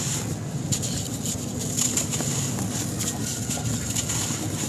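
Dry sand-cement lumps crunching and crumbling in bare hands, a steady run of small crackles with grains trickling back into the basin.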